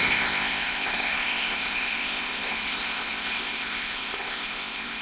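Electric hand mixer switched on at the start and running steadily, its beaters whipping egg whites into meringue in a stainless steel bowl, with a constant motor hum.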